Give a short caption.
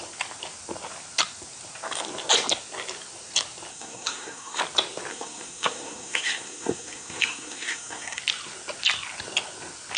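A person chewing mouthfuls of fried eel, eel curry and rice with crispy fried topping close to the microphone.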